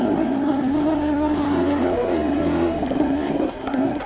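Two-stroke enduro motorcycle engine held at high revs under load, its pitch steady for about three seconds, then dropping and wavering up and down near the end.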